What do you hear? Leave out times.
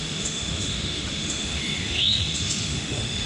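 Songbirds singing outdoors.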